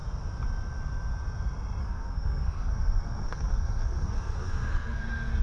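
Parkzone P-51D RC plane's brushless electric motor and propeller whining thinly in flight, a little louder as the plane passes close near the end, over a low rumble on the microphone.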